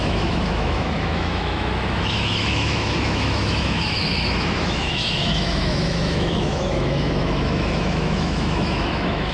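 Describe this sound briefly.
Go-kart engine heard onboard, running continuously with its pitch slowly rising and falling as the kart speeds up and slows through the laps.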